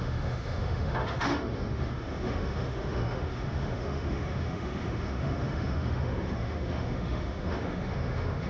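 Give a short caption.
A train running along single track, heard from the cab: a steady low rumble of wheels on rail, with a few sharp, irregularly spaced clicks from the track.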